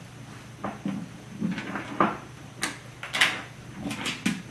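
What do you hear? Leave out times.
A puppy batting an ice cube around a hardwood floor.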